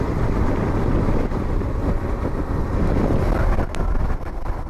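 Loud wind buffeting on the microphone of a KTM 390 Adventure motorcycle ridden at high speed, with a steady rumble of road and engine noise beneath. There is one sharp click about four seconds in.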